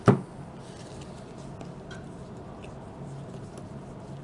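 One sharp tap on the tabletop about half a second in, with a few faint small clicks of cards and pieces being handled over a low steady room hum.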